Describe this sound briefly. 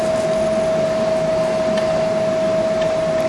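Steady mechanical hum: one constant tone held over a hiss, from a running machine.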